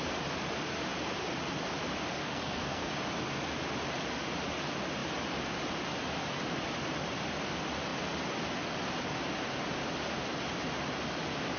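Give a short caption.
Whitewater cascade rushing steadily down a narrow rock gorge, heard from under a concrete arch.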